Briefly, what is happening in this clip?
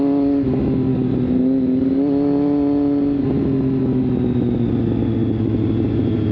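Triumph Street Triple 675's inline three-cylinder engine through an Arrow 3-2 exhaust with dB-killer, ridden hard: the revs climb and drop back several times as the rider accelerates, shifts and rolls off the throttle.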